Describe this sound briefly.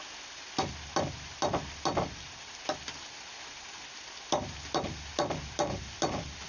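Hammer driving a nail into a thick hardwood plank.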